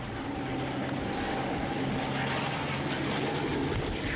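P-51 Mustang's Merlin V-12 piston engine and propeller droning steadily in a fly-by pass, growing louder as the plane approaches.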